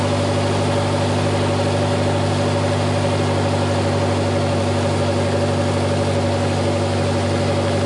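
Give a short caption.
Grumman American AA-1 Yankee's four-cylinder Lycoming O-235 engine and propeller, heard from inside the cockpit. It runs steadily at low power.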